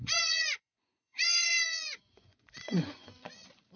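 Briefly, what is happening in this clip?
A newborn goat kid bleating again and again in loud, high-pitched cries.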